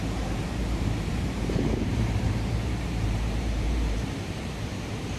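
Steady rush and splash of water in a canal lock chamber, with a low steady hum underneath whose deepest part drops away about four seconds in.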